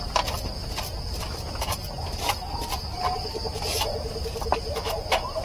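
Steady high-pitched insect chirring, with faint scattered taps and knocks.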